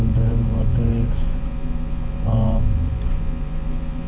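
Steady electrical mains hum on the recording, with two brief, faint voiced sounds, near the start and just past halfway, and a short hiss about one and a half seconds in.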